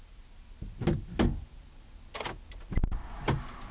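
A handful of short knocks and clicks, about five in under three seconds. The loudest is a heavy thump about three seconds in.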